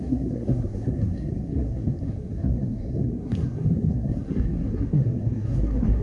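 Hi-rail pickup truck rolling along the rails on its rubber tires, heard from inside the cab as a low, uneven rumble with a few faint knocks.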